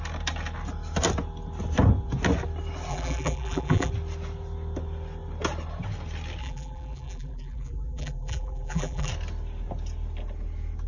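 Wooden stairway hatch being worked open by hand to reach the generator compartment: a string of knocks and bumps, the loudest about two seconds in, over a steady low hum.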